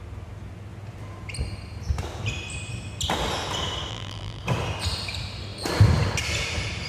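A badminton rally on a wooden indoor court: a string of sharp racket hits on the shuttlecock and footfalls, with high squeaks of sports shoes on the floor, echoing in a large hall. The hits come faster and louder through the second half.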